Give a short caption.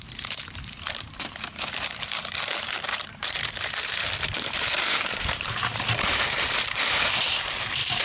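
Plastic Maggi instant-noodle wrappers crinkling as packets are opened and emptied, mixed with dry noodle cakes being handled and dropped into a steel bowl. The crinkling is dense and continuous, with a few short pauses.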